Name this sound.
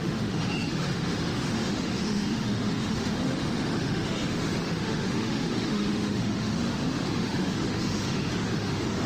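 wind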